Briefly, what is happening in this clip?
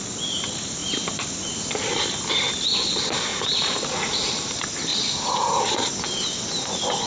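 Forest ambience: a steady high insect buzz, with scattered short chirps and a few sharp clicks and knocks.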